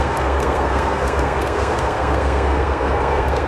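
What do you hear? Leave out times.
Steady low rumble and running noise of a moving train, heard from inside the carriage, with a few faint light ticks.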